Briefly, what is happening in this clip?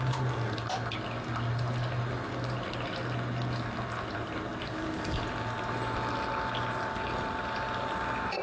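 Xbloom coffee machine pouring a thin stream of hot water onto a coffee bed in a pour-over dripper, a faint steady trickle and drip under a low, steady machine hum, with a few small ticks.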